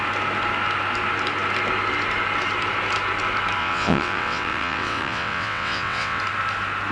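Model railway freight wagons rolling along the track, their small wheels giving irregular light clicks over the rail joints above a steady low hum and hiss. A single soft knock sounds about three and a half seconds in, as the last wagon passes, and the clicks then thin out.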